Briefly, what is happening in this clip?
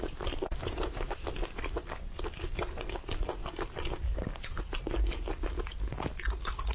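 Close-miked eating of sea snails in chili-oil sauce.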